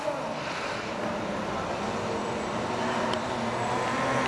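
Electric youth ATV running around a cone course, its motor whine shifting and rising with speed.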